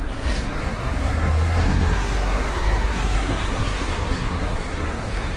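Road traffic on a city street: a car's engine and tyres swelling as it passes about a second in, over steady traffic noise. Wind buffets the microphone with a low rumble.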